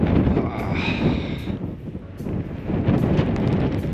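Strong wind gusting across the camera's microphone, an uneven low rush that rises and falls.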